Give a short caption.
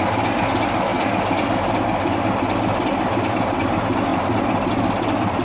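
BR Class 27 diesel locomotive standing with its engine idling steadily, a constant low throb.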